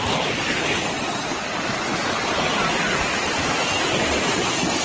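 Small sea waves washing steadily onto a pebble-and-sand shore.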